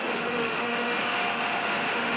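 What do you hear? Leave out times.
Electric countertop blender running steadily at full speed, blending guava with ice cubes, milk and water into juice, with a constant motor hum under the whir of the jar.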